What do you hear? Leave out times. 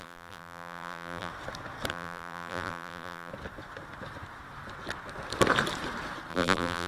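Leaves and twigs rustling and crackling against a quadcopter's onboard camera as the crashed craft is jostled in the tree branches.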